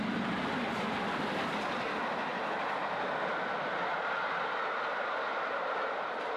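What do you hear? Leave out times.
BR Standard Class 7 'Britannia' 4-6-2 steam locomotive 70013 Oliver Cromwell approaching and passing at speed with a train of coaches.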